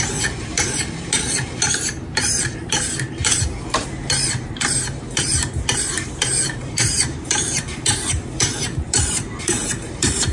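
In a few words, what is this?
knife sharpener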